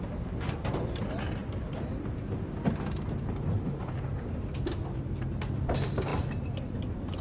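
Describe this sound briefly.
Scattered sharp metallic clicks and clanks of hands and tools working at a race car's wheel, over a steady low drone.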